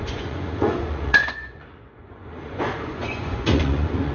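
A metal baseball bat strikes a pitched ball about a second in with a sharp, ringing ping. Duller knocks follow near the end, over a steady low background noise.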